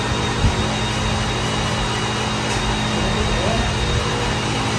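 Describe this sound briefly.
ALM 3222 auto laminator running as a sheet feeds through its rollers: a steady mechanical hum with a faint high whine above it and a couple of faint ticks.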